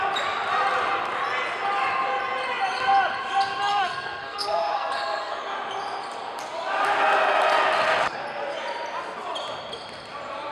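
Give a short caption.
Live sound of an indoor high-school basketball game in a gym: spectators' voices and shouts, with a basketball bouncing on the hardwood floor. The sound changes abruptly several times where game clips are cut together.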